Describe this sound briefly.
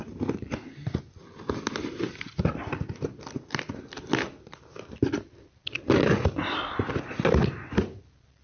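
A folding knife slitting the packing tape along a cardboard box's seam.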